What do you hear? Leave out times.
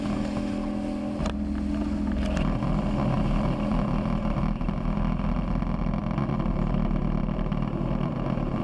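Evinrude outboard motor running at speed while pulling a towed tube, with the wake rushing and splashing behind the boat.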